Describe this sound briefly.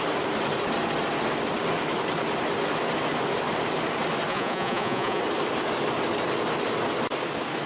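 Multi-head computerized embroidery machine running, its needle heads stitching continuously with a steady, dense mechanical clatter.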